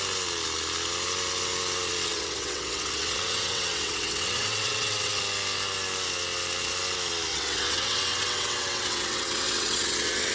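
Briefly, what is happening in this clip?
Stihl two-stroke chainsaw running throughout while the chain smooths and shapes wood, its engine pitch rising and dipping again and again as the throttle is worked and the chain bites.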